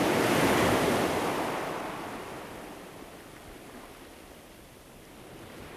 三仙里, Chenggong Township - sound of the waves
Sound of the waves, Helicopter
Zoom H2n MS+XY